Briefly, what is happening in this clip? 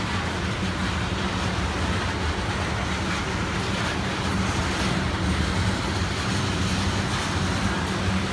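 Freight train of tank cars rolling past: a steady rumble of steel wheels on rail with a low hum under it.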